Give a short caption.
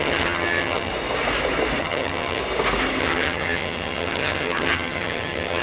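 Long JR Freight container train's wagons rolling past, wheels clattering in a steady run of knocks over the rail joints, with a continuous heavy rumble.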